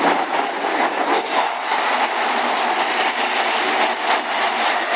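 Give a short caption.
Monster truck's supercharged V8 engine running hard under throttle in a stadium, a loud continuous roar.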